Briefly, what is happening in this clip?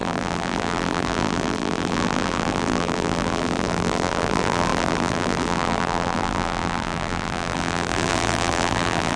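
Road traffic: cars and vans driving past on a street.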